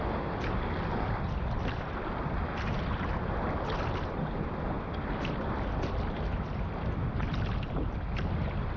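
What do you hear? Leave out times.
Wind buffeting the microphone in a force 3–4 breeze, over water splashing and slapping around a sea kayak on the move.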